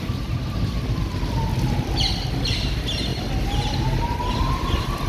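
Emergency vehicle siren wailing, its pitch falling slowly for about three seconds and then rising again, over a steady low rumble. A few short high chirps come in the middle.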